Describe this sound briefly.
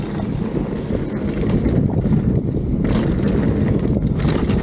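Mountain bike riding fast downhill on a dirt and gravel trail: tyres rumbling and crunching over the surface, with frequent clicks and knocks from the bike rattling over bumps. Wind rushes over the camera microphone throughout.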